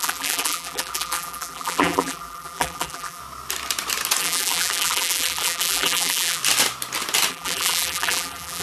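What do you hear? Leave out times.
Thin plastic cracker sleeve crinkling and rustling as it is handled and Ritz crackers are tipped out of it into a bowl, in two long stretches of crackling. A single sharp knock stands out between them.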